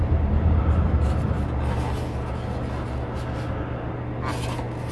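Hands handling a lightweight plastic statue, with faint rubbing and scraping as it is lifted and turned, a low rumble of handling in the first two seconds and a brief scrape about four and a half seconds in.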